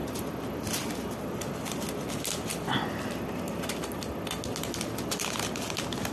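Scattered small clicks and taps with some plastic crinkling: diamond-painting drills being handled with the applicator pen and pressed onto the canvas.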